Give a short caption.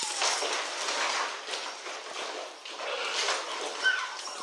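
Czechoslovakian wolfdog puppies playing, giving short yips and whimpers over rough scuffling.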